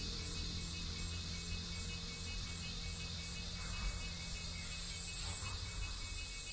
獅頭山公園, Jinshan District - in the Park
Park entrance, Cicadas cry, Bird calls, Traffic Sound
Sony PCM D50+ Soundman OKM II
New Taipei City, Taiwan, 11 July, ~09:00